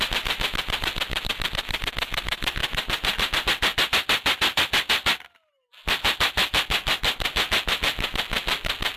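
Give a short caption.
Homemade camera-flash high-voltage stinger firing sparks across a wire spark gap, a rapid, even train of loud snapping cracks.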